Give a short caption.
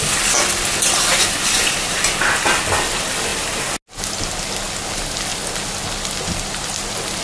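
Sliced onions sizzling in hot oil in an aluminium wok, stirred with a metal spatula that scrapes and knocks against the pan.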